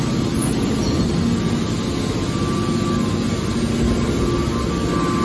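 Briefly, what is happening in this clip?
Hydraulic scrap metal baler running: a steady hum from its hydraulic pump unit.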